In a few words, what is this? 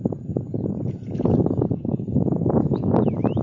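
bird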